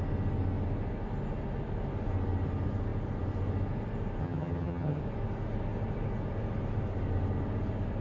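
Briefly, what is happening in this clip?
Challenger MT975 articulated tractor's engine running steadily under heavy load while pulling a deep ripper through the ground, a constant deep drone.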